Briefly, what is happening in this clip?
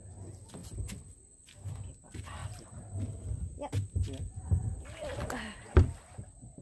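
Scuffing, bumping and footsteps as a person climbs down out of a beached fibreglass boat onto sand.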